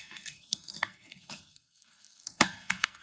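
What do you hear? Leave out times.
Bubble wrap and corrugated cardboard packing being pulled off a bicycle frame by hand: crinkling, rustling and tearing, with scattered sharp crackles.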